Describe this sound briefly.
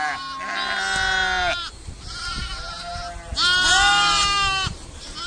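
Sheep and lambs bleating, many overlapping calls high and low.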